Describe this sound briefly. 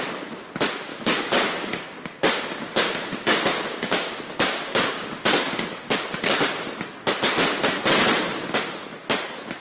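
Aerial fireworks shells bursting overhead in a rapid, near-continuous barrage, loud and close from the fallout zone.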